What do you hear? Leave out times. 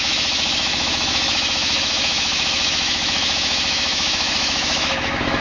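Homemade engine-driven table circular saw ripping a coconut log lengthwise, the engine running steadily throughout.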